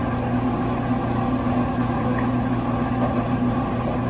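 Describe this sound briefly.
A machine running with a steady low hum that stays even throughout.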